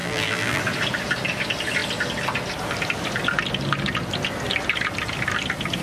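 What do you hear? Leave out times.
Battered chicken pieces deep-frying in hot oil in an iron kadai, sizzling with a dense run of small crackles and pops.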